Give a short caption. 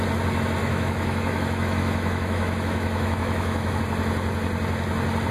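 Piper Cherokee's piston engine and propeller droning steadily, heard inside the cockpit on final approach to landing.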